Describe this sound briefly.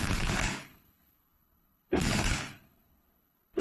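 Portable gas MIG welder, run out of shielding gas, laying short bursts of weld over a hole in a steel car bulkhead.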